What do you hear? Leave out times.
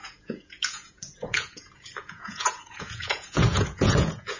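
Close-up eating sounds of a man chewing a folded slice of thin-crust pizza with his mouth closed: soft wet mouth clicks.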